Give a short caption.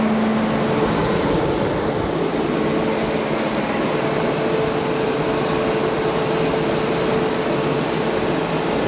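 Kirloskar 6R1080NA six-cylinder diesel engine of a fire-fighting pump set, running steadily and loudly, with an even hum that holds one pitch.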